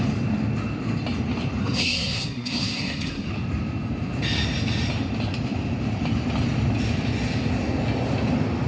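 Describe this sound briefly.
Freight cars (centerbeam lumber cars and covered hoppers) rolling past: a steady rumble and clatter of steel wheels on the rails.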